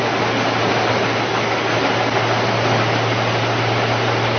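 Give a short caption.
Automatic baby diaper production machine running at speed: a steady mechanical whir and hiss over a constant low hum.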